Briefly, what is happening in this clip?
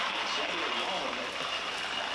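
Handheld burr coffee grinder being cranked, crunching coffee beans with a steady grainy grinding noise.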